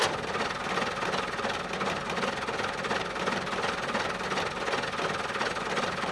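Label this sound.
truck engine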